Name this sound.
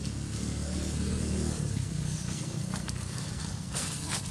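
leaves rustling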